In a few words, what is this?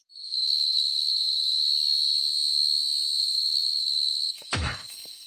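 cricket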